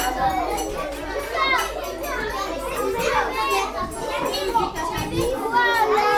Leforest, France - Cantine de L'école Jean Rostand
C'est l'heure de la cantine à l'école Jean Rostand (le préfabriqué n'existait pas encore sur google maps).
Enregistrement par les élèves de CM2 de l'école Jean Rostand.
It's lunch time at Jean Rostand school. Recording by the pupils of CM2 of Jean Rostand.